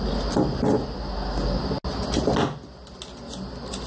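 Handling noises of a ribbon bow being worked by hand: a few short light clicks and knocks, the first two close together about half a second in and another about two and a half seconds in, with soft rustling between. A faint steady high tone runs underneath.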